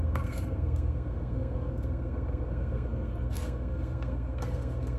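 A steady low hum of room noise, with a few faint clicks of a metal fork against a plastic meal tray.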